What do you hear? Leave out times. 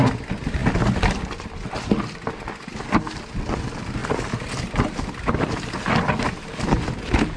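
Specialized Turbo Levo e-mountain bike clattering down a rocky trail: tyres crunching over stones and the bike knocking and rattling on each bump, over a constant low rumble.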